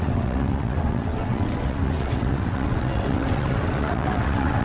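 Steady low rumble of city traffic.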